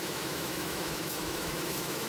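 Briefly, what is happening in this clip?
Honeybees buzzing: a steady hum over a constant hiss.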